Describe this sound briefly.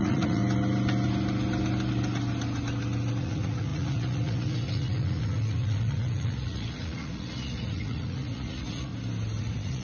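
Linn half-track tractor's engine running steadily as it hauls a train of freight sleighs past.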